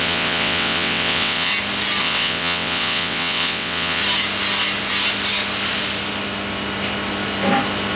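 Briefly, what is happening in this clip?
TIG welding on steel pipe: a steady electrical hum from the arc and welding machine.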